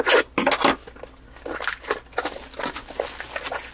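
Plastic shrink-wrap being torn and crinkled off a sealed box of trading cards, in a few short rips.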